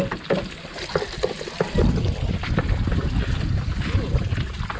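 Wooden spoon scraping and stirring in a pan of garlic and cubed luncheon meat frying on a portable gas stove, with light clicks and a sizzle. About two seconds in, wind starts buffeting the microphone in a low rumble that becomes the loudest sound.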